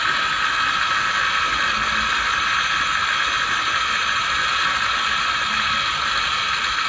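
Small battery-powered electric motors spinning the four propellers of a 1/72 B-17F scale model: a faint, steady whir.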